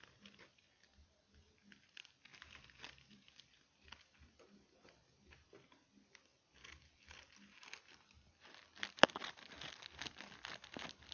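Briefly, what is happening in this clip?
Clear plastic packaging crinkling and tearing in irregular bouts as it is handled and opened.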